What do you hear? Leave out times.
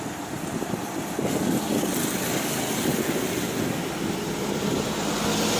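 Wind rushing over the microphone while riding a bicycle along a road.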